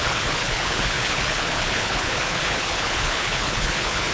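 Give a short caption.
Steady rain falling.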